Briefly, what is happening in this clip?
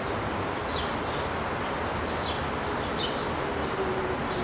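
Steady background noise with birds chirping now and then, in short calls and a few gliding notes.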